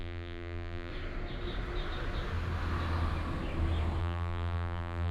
銅鑼鄉尖豐公路, Miaoli County - Bird call
A small temple next to the road, Under the tree, Bird call, traffic sound, Binaural recordings, Sony PCM D100+ Soundman OKM II